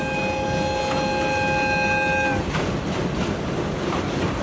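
Electric locomotive's low-pitched air horn sounding, held and then cut off about two seconds in, over the running rumble of the old passenger coach. Wheels click over the rail joints after the horn stops.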